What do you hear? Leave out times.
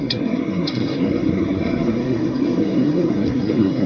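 Gas forge burner running steadily.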